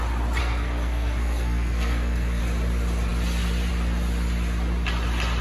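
Ice hockey rink ambience during a youth game: a steady low rumble with a few short scrapes and clacks from skates and sticks on the ice, three of them close together near the end.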